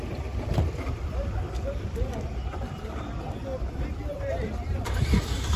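A car engine running, heard under low rumbling wind on the microphone, with muffled voices in the background.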